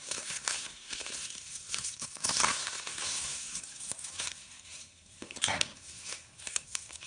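Paper packaging crinkling and rustling as a kraft bubble mailer is handled and a folded paper packet is pulled out and unfolded, with scattered light clicks. A louder rustle comes about two and a half seconds in and a dull knock about five and a half seconds in.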